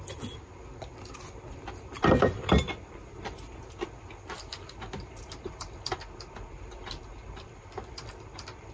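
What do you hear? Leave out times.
Typing on a computer keyboard: scattered light key taps.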